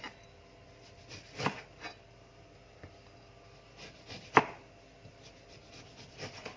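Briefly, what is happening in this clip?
Kitchen knife slicing a lemon into rounds.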